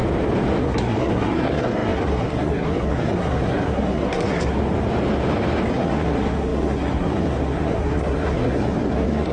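Steady road and engine rumble inside a car cruising at freeway speed.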